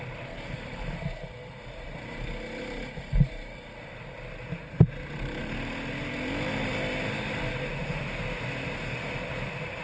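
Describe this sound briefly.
Dirt bike engine running and revving up and down as it rides a rough trail, heard from a helmet-mounted camera with wind rushing over the microphone.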